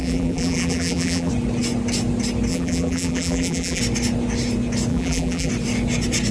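Watercolour paintbrush stroking on paper: a quick, irregular run of faint soft swishes and scratches, over a low steady hum.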